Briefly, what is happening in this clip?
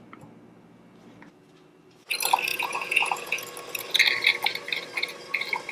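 A few faint clicks and taps as a knife cuts butter from its wrapper into a bowl.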